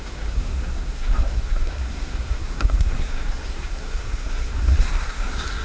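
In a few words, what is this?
kayak paddle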